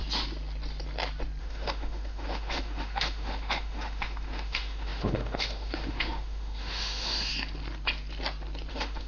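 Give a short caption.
Close-miked eating: biting into and chewing a soft flatbread wrap filled with stir-fried vegetables. The chewing is wet and irregular, with many small crunches and clicks, over a steady low electrical hum.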